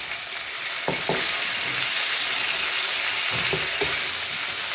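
Bone-in chicken pieces frying in hot oil in a non-stick wok, sizzling steadily, while a wooden spatula stirs them, with a few short knocks of the spatula against the pan.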